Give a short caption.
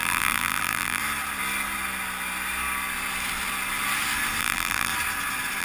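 Ski-Doo Tundra snowmobile engine running as it rides through powder.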